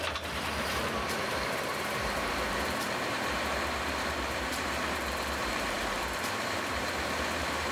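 Diesel engine of a Fendt 9490 X combine, an AGCO Power seven-cylinder 9.8-litre unit, running steadily with a faint steady whine.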